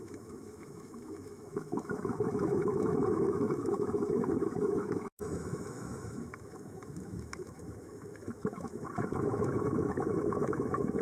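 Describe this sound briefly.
A scuba diver's exhaled regulator bubbles, recorded underwater.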